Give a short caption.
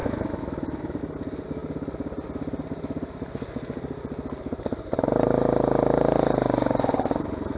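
Motorcycle engine running under way on a dirt trail, repeatedly revving up and easing off.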